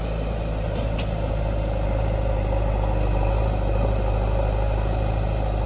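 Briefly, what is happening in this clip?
Diesel engines of a JCB backhoe loader and a Swaraj tractor running steadily as the loader works, a low even hum with no revving.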